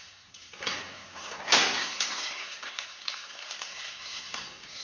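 Sheets of paper being crumpled and rustled by hand and pressed into a cardboard box as padding, with the loudest crackle about two seconds in.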